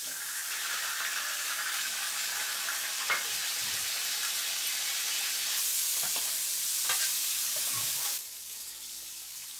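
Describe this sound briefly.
Frying sizzle and spatula stirring in a large iron wok as chili bean paste fries with meat.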